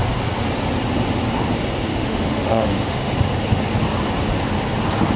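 Steady low hum of an idling vehicle engine with road traffic noise.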